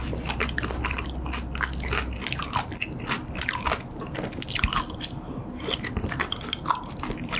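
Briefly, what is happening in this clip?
Close-miked eating sounds: chewing chewy tteokbokki rice cakes in sauce and cheese kimbap, a steady run of small wet smacks and clicks.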